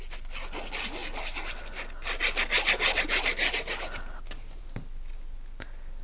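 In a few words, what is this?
glue bottle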